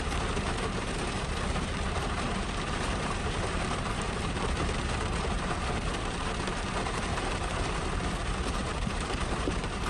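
Rain falling on a Honda CR-V's roof and windshield, heard from inside the cabin as a steady, even hiss with a low rumble beneath it. One sharper tap sounds near the end.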